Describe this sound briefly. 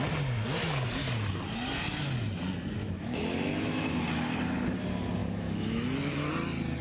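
Triumph Tiger three-cylinder motorcycle engine revving up and dropping back again and again as the bike accelerates and slows on loose gravel.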